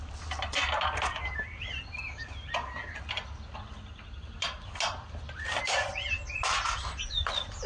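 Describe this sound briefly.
Scattered sharp clicks and knocks of metal satellite dish parts being handled as a bolt is fitted through the LNB arm bracket.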